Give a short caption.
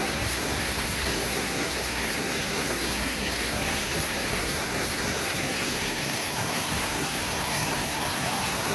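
Spring water rushing steadily, a constant even hiss of flowing water.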